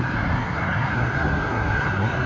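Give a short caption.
Los Angeles Metro light rail train approaching the platform from the tunnel: a steady rumble with a faint whine that falls slowly in pitch.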